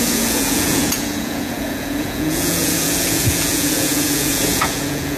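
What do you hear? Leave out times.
A hiss that starts, breaks off briefly and stops again over a steady low hum, with a few sharp metallic clicks from a hand tool working at the transmission drain plug.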